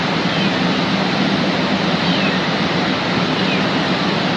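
Swollen mountain creek rushing steadily over rocks, with a few faint short meows from a stranded cat.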